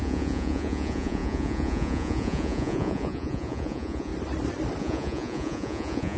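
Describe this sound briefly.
Boat engine running steadily under a steady wash of water noise.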